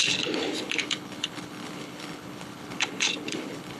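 Light clicks and rustles from handling a plastic Plarail Hakone Tozan toy railcar, a cluster just after the start, another about a second in and a few more about three seconds in, with quiet between.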